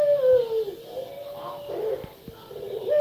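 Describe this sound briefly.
Female puter pelung (ringneck dove) cooing: two long, drawn-out coos, each opened by a short stuttered note.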